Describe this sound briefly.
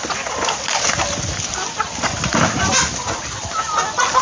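A flock of chickens clucking and calling continuously.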